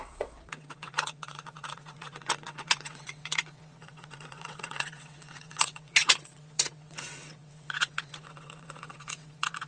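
Irregular metallic clicks and clinks of a screwdriver and small screws as the screws holding the wooden top cover of a vintage receiver are taken out, with knocks as the wooden cabinet is handled.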